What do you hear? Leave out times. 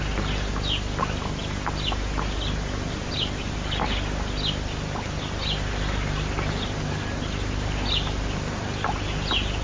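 Small birds chirping in quick, irregular short calls, faint and high-pitched, over a low steady hum.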